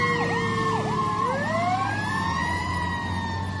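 Fire engine siren: a fast yelp sweeping up and down about twice a second, giving way to a slow rising then falling wail, over a steady low drone. It cuts off suddenly just before the end.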